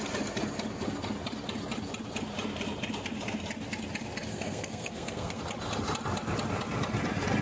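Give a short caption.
Single-cylinder stationary engine running steadily with a fast, even beat, belt-driving a peanut cleaning machine that rattles as it works.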